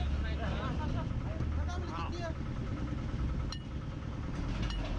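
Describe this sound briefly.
A diesel engine running steadily at idle with a low rumble, under background voices.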